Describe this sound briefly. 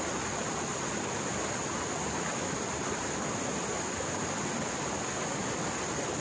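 Mountain stream in spate after heavy rain, its fast-flowing water making a steady, unbroken roar.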